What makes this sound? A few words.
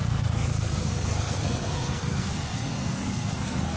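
engine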